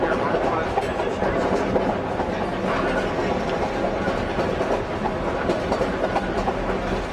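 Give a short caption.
Narrow-gauge passenger train rolling steadily along the track, heard from an open-sided car: a continuous rumble of steel wheels on rail with quick, irregular clicking and clattering.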